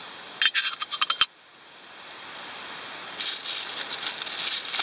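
Titanium lid clinking onto a titanium cook pot: a quick run of light metallic clinks lasting under a second. After it, a soft hiss grows from the pot heating over a lit alcohol stove.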